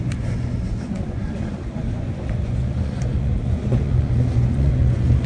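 Steady low background hum inside a retail store, with a few faint clicks.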